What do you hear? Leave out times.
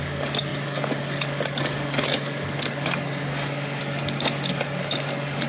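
Metal clicking and ticking as a Ford 10R80 ten-speed automatic transmission's planetary gear set is turned by hand and worked down onto the sun gear, its pinions being rocked into mesh. A steady low hum runs underneath.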